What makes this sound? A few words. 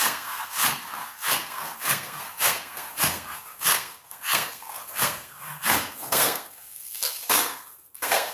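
ceiling scraper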